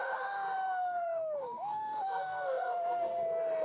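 Several voices holding two long, high notes together, the first about a second and a half and the second about two seconds, each falling away at its end.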